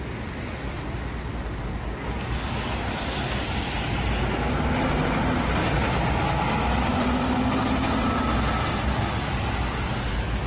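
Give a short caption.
City street traffic passing.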